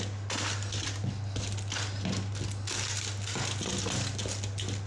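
Crinkling of a lined baking tray's lining paper and rustling, clicking knocks of oiled vegetable chunks being pushed around and spread out on it, over a steady low hum.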